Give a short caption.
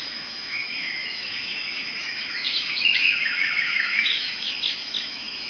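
Many birds chirping and calling at once over a thin steady high tone.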